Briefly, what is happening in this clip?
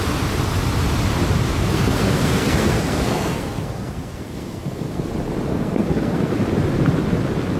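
Small waves washing in on a sandy beach.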